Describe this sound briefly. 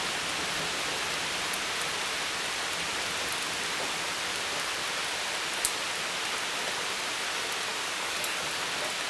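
Steady rain during a thunderstorm: an even hiss of falling rain, with a few sharp drop ticks now and then.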